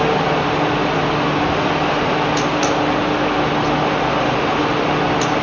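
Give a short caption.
Orison bladeless ceiling fan running steadily: an even rush of air with a faint low motor hum.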